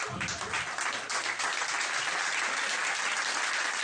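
Audience applauding and laughing, a dense, steady patter of clapping that runs through the whole stretch.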